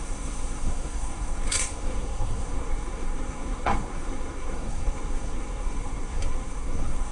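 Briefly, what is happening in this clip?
Batter-coated meatballs deep-frying in a pan of hot oil.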